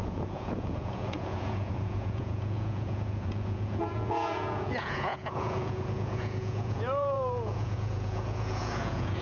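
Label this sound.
train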